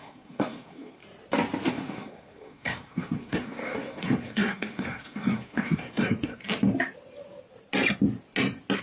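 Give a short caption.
A spoon stirring a drink in a stemmed glass, clinking against the glass in irregular sharp taps.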